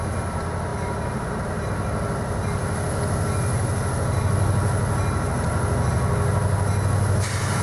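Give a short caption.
Union Pacific diesel-electric freight locomotives approach and pass beneath, their engines running with a steady low rumble.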